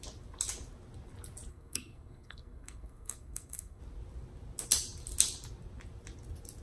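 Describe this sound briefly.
Snow crab and shrimp shells being cracked and peeled apart by hand: scattered sharp cracks and snaps.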